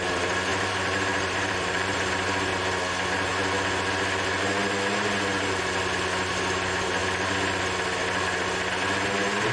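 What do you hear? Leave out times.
Small two-stroke Poulan Pro leaf-blower engine running on nitromethane RC car fuel.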